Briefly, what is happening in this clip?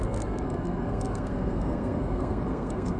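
Steady airliner cabin noise, with a small plastic packet crinkling in two spells as it is opened and shaken to scatter shredded nori.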